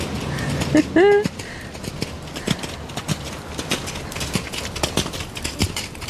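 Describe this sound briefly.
Horse cantering on a wet, muddy arena, its hoofbeats coming as a run of dull, irregular knocks.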